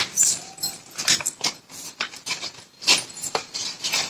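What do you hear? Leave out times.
Paper cutouts being handled: scattered rustles and light clicks.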